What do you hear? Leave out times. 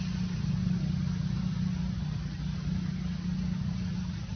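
Steady low engine rumble running without a break, with a thin steady high-pitched whine above it.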